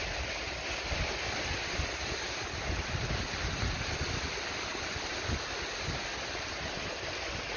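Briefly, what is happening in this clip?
Mountain stream running over rocks and spilling from a small stone weir, a steady rushing hiss.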